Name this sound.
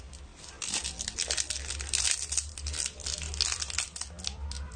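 candy wrapper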